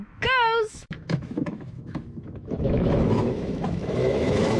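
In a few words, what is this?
electric ride-on toy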